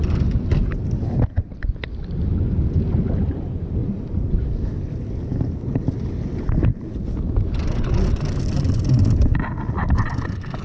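Wind buffeting the microphone over the low rumble of water against a small boat's hull, with scattered light knocks, and a louder hissing rush for about two seconds near two-thirds of the way through.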